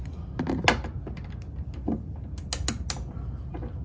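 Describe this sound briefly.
Hand ratchet wrench clicking in short, scattered runs as it turns a bolt on a scooter's body.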